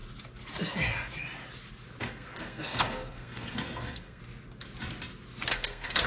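Scattered knocks and scrapes of metal work, then, about a second before the end, a fast run of ratchet clicks begins: a ratchet strap being cranked while it holds up a truck transmission.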